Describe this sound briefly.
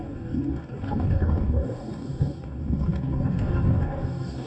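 Scuba breathing heard underwater.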